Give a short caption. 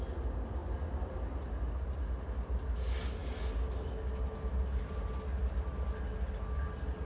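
Metrolink commuter train with an F59PHI diesel locomotive approaching and arriving at a station platform: a low rumble throughout.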